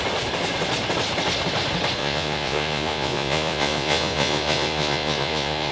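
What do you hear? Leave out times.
Freight wagons of a long broad-gauge freight train rolling past close by: a steady, loud rumble with the clickety-clack of wheels over the rail joints.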